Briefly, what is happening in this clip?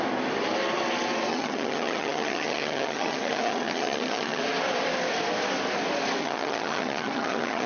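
A field of winged dirt-track sprint cars' V8 engines running together, several engine notes weaving up and down in pitch as the cars circle the oval.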